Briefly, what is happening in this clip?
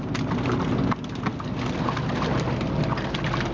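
Freshly caught salmon flopping and slapping on a purse seiner's wooden deck grating, an irregular patter of knocks, over the steady low drone of the boat's engine.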